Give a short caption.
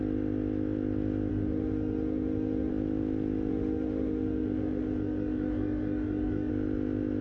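Moped engine running steadily.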